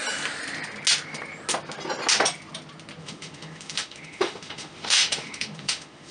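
A series of sharp, irregular clicks and knocks, about eight in all, the loudest about two and a half and five seconds in. A faint steady high tone sounds under them for the first second and a half.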